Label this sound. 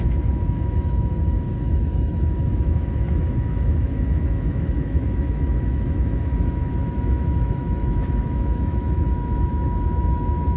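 airliner cabin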